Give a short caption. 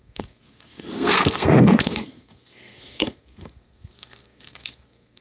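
Slime being squished and stretched by hand, with irregular wet crackling and popping.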